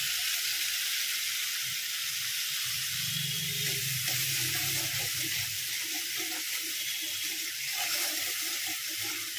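Green chillies and ground spices sizzling in hot oil with a little water in a metal kadai while a spatula stirs them. A couple of sharp knocks near the end, the spatula striking the pan.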